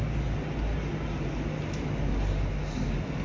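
Steady low rumble with an even hiss: background noise of a large hall picked up by the camera microphone, with no voices.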